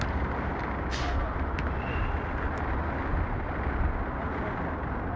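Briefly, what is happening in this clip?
Sharp taps of a football being kicked and bouncing on the hard court in a futnet rally, scattered irregularly over a steady low outdoor rumble.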